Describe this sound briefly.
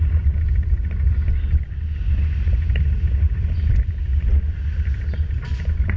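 Heavy, steady low rumble of a bicycle-mounted camera rolling over concrete, with vibration and wind on the microphone.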